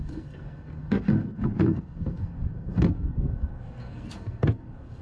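Hollow plastic knocks and clunks, about half a dozen, as a plastic cooler and a plastic tray are handled and shifted on a concrete surface.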